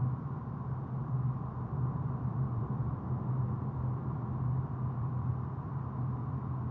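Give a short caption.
Horror sound-design ambience: a steady low rumbling drone under a noisy hiss, with no distinct events.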